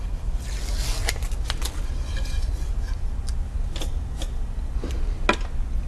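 Wooden workpieces being handled on an MDF work surface: a brief scrape of wood sliding about a second in, then several light knocks and taps as a board is set down and positioned, over a low steady hum.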